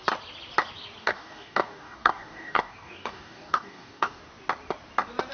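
Sharp knocks at an even pace, about two a second.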